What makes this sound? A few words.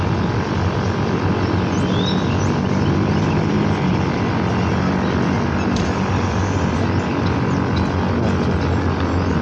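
engine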